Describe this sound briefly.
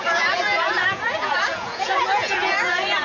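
Several voices chattering and calling over one another, some of them high-pitched.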